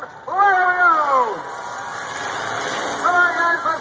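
An announcer's long, drawn-out call over a public-address system, falling in pitch. It gives way to a steady din of demolition-derby car engines and crowd noise as the cars set off, and the announcer's voice returns near the end.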